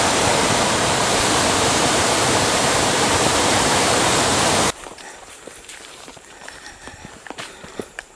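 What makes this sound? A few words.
rapids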